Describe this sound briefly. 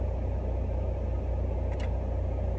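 Semi truck idling, heard from inside the sleeper cab as a steady low rumble.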